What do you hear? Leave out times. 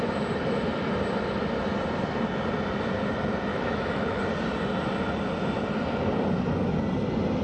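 English Electric Lightning's twin Rolls-Royce Avon turbojets running on the ground: a steady jet roar with a high whine.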